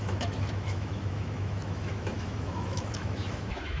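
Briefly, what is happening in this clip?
A kitten's claws clicking and scratching on painted wooden boards as it climbs, in scattered sharp clicks over a steady low hum.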